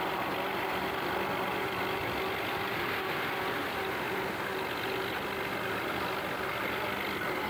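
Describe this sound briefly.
Diesel engine of a small center-cab industrial switcher locomotive running steadily, a constant low hum with a steady higher tone over it.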